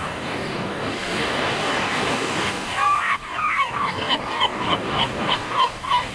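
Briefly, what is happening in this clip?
Wind gusting across the microphone in uneven swells.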